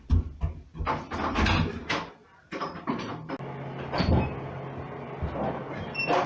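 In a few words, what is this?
knocks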